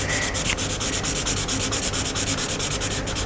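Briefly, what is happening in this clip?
Green felt-tip marker rubbing back and forth on notebook paper as the leaves are coloured in.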